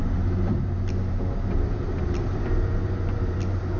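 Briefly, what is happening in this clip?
Ford F-150 pickup driving slowly over a snow-covered dirt road: a steady low engine and drivetrain rumble.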